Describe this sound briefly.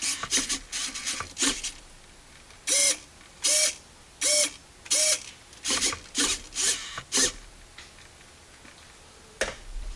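Small hobby servos whirring in short bursts, one after another, as they turn an action figure's head and arms.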